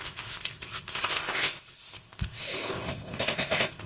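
Paper pages rustling and crinkling as they are handled and turned, with small clicks and taps, in two spells with a short lull between them.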